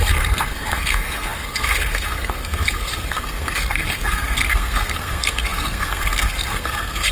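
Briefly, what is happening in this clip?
Water rushing and splashing against the bow of a small paddled boat running down a fast, high river: a faint, steady wash over a low rumble, with a few scattered clicks.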